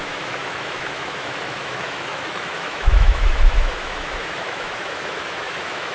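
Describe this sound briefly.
Steady rushing of a flowing stream, even and unbroken.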